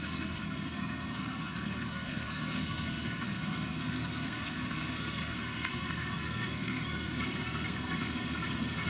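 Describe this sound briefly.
Valtra tractor running steadily under load while pulling a Krone Comprima V 150 XC round baler that is picking up and baling grass, growing gradually louder.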